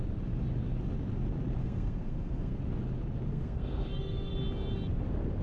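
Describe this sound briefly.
Motorcycle riding heard from on-bike cameras, with wind and road noise. First comes a Yamaha MT-03 660cc single-cylinder.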